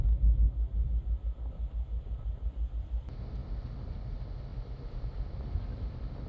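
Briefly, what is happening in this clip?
Wind buffeting the microphone on the open deck of a container ship under way: a loud, uneven low rumble.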